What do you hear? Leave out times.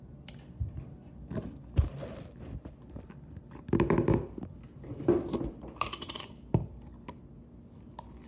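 Slime being played with by hand.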